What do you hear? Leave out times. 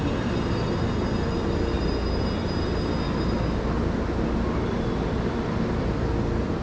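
Steady rumble and hum of a train standing at a station platform with its doors open.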